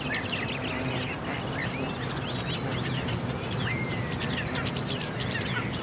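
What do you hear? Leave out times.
Songbirds singing in the evening.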